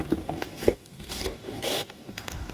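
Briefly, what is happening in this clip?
A cleaver chopping onion on a wooden board.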